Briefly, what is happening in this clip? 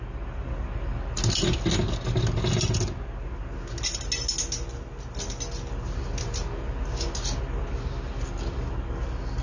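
Metal and glass clinks and scrapes from a spoon and paint-making tools and containers being handled on a hard work surface. They come in several short clusters.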